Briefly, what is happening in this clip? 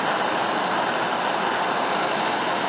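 Handheld gas torch flame burning with a steady, even hiss while it heats the aluminum skeg and welding rod.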